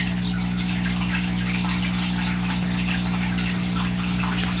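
Steady low hum with a faint hiss: room tone.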